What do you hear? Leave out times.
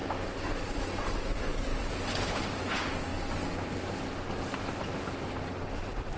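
Doosan tracked excavators working demolition debris: a steady diesel engine drone under the grapple crunching, cracking and knocking through wood and rubble, with repeated clanks.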